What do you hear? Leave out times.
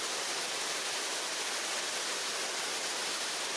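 Mountain stream cascading over rocks in a small waterfall: a steady rush of falling, splashing water.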